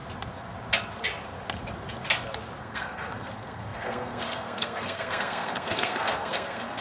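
Irregular sharp metallic clicks and knocks from work on an aluminium stage truss, growing busier over the second half.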